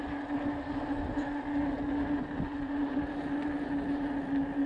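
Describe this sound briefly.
Electric bike cruising along with a steady whine from its drive.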